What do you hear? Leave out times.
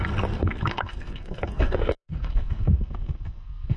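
Underwater sound picked up by a diving camera.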